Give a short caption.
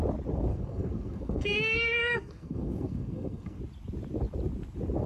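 Wind rumbling and buffeting on the microphone outdoors.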